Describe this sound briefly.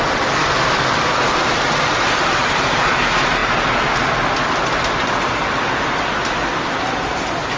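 Heavy rain on a city street, a steady hiss with a fine patter of drops, mixed with the wash of car tyres on the wet road.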